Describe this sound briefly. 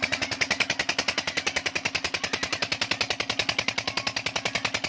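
Single-cylinder stationary diesel engine running steadily, a rapid, even knocking of its firing strokes over a steady hum, driving a belt-driven tube-well water pump.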